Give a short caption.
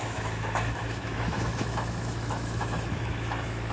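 Mahindra 475 DI tractor's diesel engine running unevenly at low revs.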